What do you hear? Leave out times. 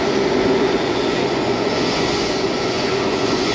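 Washington Metro railcar running along the track, heard from inside the car.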